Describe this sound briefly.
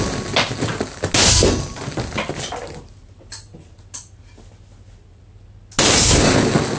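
A 5.45 mm AK-200 rifle with a TGPA suppressor firing 7N6 rounds.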